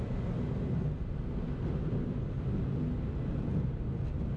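Engine and road noise inside the cabin of a Mini John Cooper Works GP2, with its turbocharged 1.6-litre four-cylinder, driving along at a steady pace: a loud, even, low rumble.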